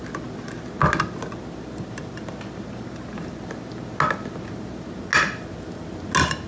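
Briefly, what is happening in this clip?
White-handled manual can opener being worked onto a can of beans: scattered sharp metal clicks and clanks at irregular intervals as the opener and the can are handled and knocked against a stone counter, over a faint steady hum.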